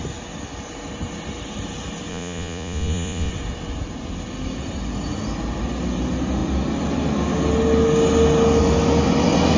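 Transport for Wales Class 197 diesel multiple unit coming slowly towards the listener and drawing alongside, its engine and wheels on the rails growing steadily louder. A high steady whine comes in about seven and a half seconds in.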